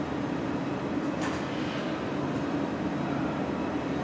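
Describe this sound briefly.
Steady noise of a glassblowing hot shop: the gas-fired glory holes, furnace burners and fans running together at a constant level. A few faint taps are heard.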